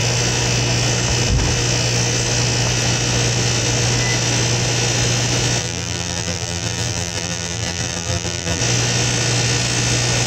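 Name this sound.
hum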